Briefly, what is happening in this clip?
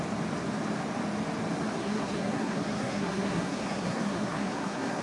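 Claas Avero 240 combine harvester running while harvesting grain.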